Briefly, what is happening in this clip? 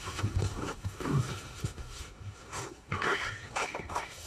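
A rolled diamond painting canvas being unrolled and pressed flat by hand.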